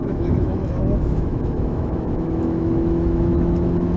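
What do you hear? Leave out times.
Rally car engine heard from inside the cabin at full pace, its pitch climbing and dropping as it shifts up through the gears, over steady tyre and road noise.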